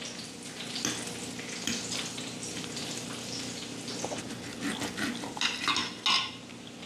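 Knife and fork clicking and scraping on a plate as a beef steak is cut and eaten, over a steady hiss; the clicks come singly, then in a quick cluster about five and a half seconds in.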